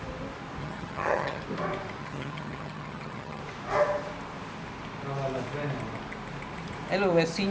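A dog barking a few short times, about a second in and again near the middle, over faint voices.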